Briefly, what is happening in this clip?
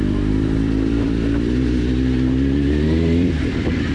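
Kawasaki Z750 inline-four engine running at low revs through an Akrapovic exhaust with its dB killer removed, the revs wavering with small throttle changes at walking-pace speed.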